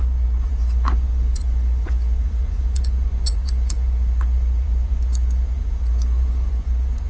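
Scattered light metallic clicks and ticks of small pocketknife parts being handled as the blade is fitted back onto the handle scale, a few in quick succession about halfway through, over a steady low hum.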